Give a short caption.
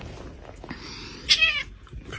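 A domestic cat giving three short, wavering meows of protest while a dog mouths and nibbles at it, with soft nibbling, shuffling and bumping of the two animals on bedding.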